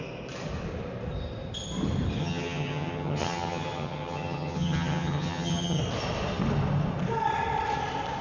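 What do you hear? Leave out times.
Echoing gym-hall din during badminton play: sneakers squeaking on the wooden court floor in short high chirps, with indistinct voices and thuds.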